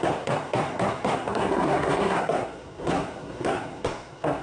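Pliers cinching wire stitches tight on plywood hull panels: a run of sharp metallic clicks and knocks, about two a second, busier around the middle.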